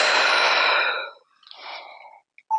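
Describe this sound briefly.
A woman breathing hard through the mouth, out of breath from high-intensity exercise.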